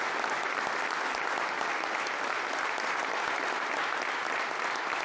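Crowd applauding: dense, steady clapping of many hands.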